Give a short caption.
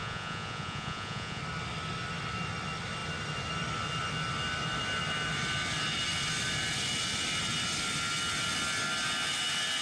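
Jet airliner engines running loud at high power.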